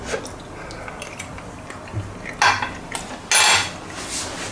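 Metal fork clinking against tableware in a few short clicks, with a louder clatter about three and a half seconds in.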